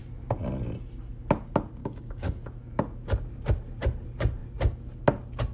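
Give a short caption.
Chef's knife dicing peeled butternut squash on a cutting board: a few scattered taps.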